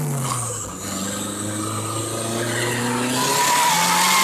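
Car engine heard from inside the cabin under track driving: the revs fall over the first second, hold steady, then climb again near the end.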